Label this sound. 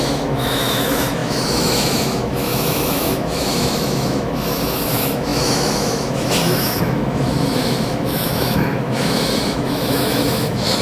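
handling noise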